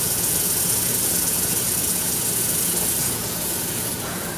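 Low steady hiss of a saucepan of sugar, butter and water sizzling on the stove burner, easing a little about three seconds in.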